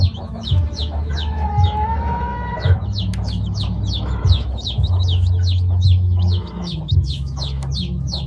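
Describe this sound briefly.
Newly hatched chick peeping.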